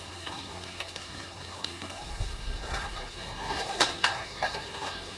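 Water trickling steadily, with a few sharp clicks and knocks of abalone shells being scrubbed and handled on a plastic cutting board, loudest about three and a half seconds in.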